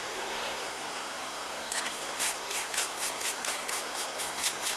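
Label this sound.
paintbrush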